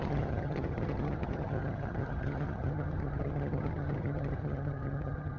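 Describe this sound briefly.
Sym Wolf 150's single-cylinder four-stroke engine running while the motorcycle is ridden, over heavy rushing wind noise.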